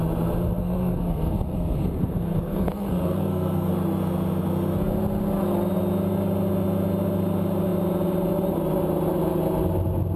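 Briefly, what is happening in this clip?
Quadcopter's electric motors and propellers heard from its onboard camera: a loud, steady multi-tone buzz.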